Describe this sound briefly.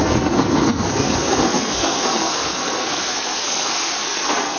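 Skis sliding and scraping over packed snow.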